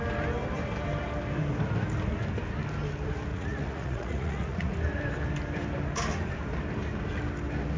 Hafen, Tempelhof, Berlin - harbour area, ambience
ambience above the tempelhof harbour. the area on this Saturday afternoon was dedicated to shopping and leisure activity
(SD702, DPA4060)